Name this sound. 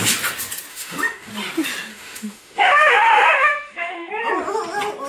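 dog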